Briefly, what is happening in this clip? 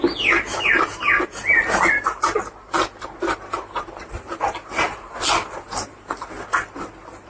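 Close-up, wet open-mouthed chewing and lip-smacking while eating rice and curry by hand, with many short sharp smacks.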